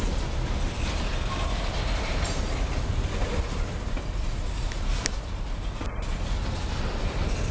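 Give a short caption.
Empty freight hopper wagons rolling past at close range: a steady low rumble of steel wheels on rail, with scattered knocks and clicks from the wheels and couplings.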